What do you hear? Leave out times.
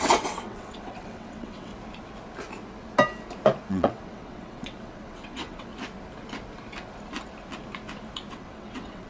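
A person eating a meal: soft chewing clicks throughout, broken by several short, loud slurps.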